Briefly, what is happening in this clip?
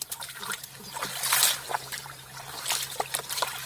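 Hands and feet splashing and sloshing in shallow muddy water among grass, in irregular bursts, while feeling for fish by hand.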